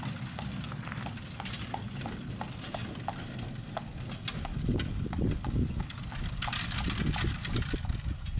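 Horse hooves clip-clopping at a walk, about three beats a second, over a low steady rumble. Heavier, louder knocks join in during the second half.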